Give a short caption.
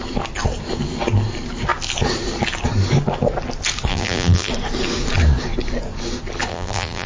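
Close-miked chewing of a turkey burger with cheese in a soft bun: steady wet mouth clicks and smacks.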